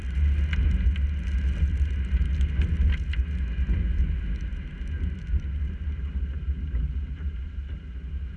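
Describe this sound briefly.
Car driving in the rain as heard from a camera mounted on the bonnet: a heavy, steady low rumble of wind buffeting and road noise, with scattered ticks of raindrops hitting the camera.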